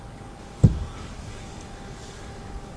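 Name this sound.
kettlebell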